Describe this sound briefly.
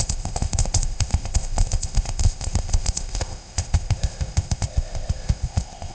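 Typing on a Lenovo Legion 5i Pro laptop keyboard with plastic keycaps.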